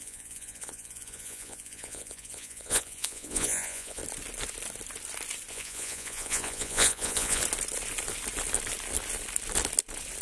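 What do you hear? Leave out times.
Mountain bike rolling downhill, heard through a handlebar-mounted phone: a steady rustling noise with scattered clicks and rattles.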